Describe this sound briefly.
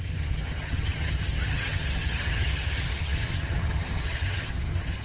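Wind buffeting the action camera's microphone over the rushing hiss of spray as a wakeboard is towed across the water.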